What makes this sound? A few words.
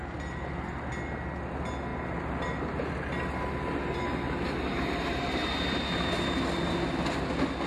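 train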